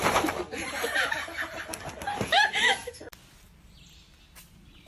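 A person laughing in quick pulses, with a short high cry that bends up and down about two seconds in. About two and a half seconds in it drops to quiet, with a few faint clicks.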